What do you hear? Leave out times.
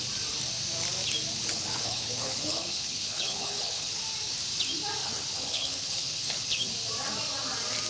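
Outdoor background.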